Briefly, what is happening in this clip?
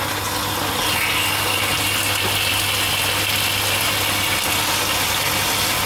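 Chicken thigh pieces sizzling in hot oil in a casserole as more pieces are laid into the pan.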